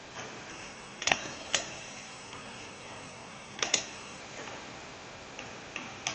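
Computer mouse button clicks, four or five short sharp clicks spaced a couple of seconds apart, two of them double clicks, over near-silent room tone.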